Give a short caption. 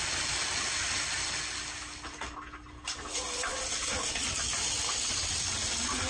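Battery-powered Plarail toy trains running on blue plastic track: a steady whirring, hissing rattle of small motors and wheels.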